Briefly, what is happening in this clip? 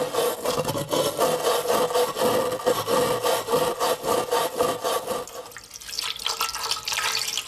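Corroded iron axe head being scraped with a flat hand tool to break off its corrosion crust. Separate scrapes come first.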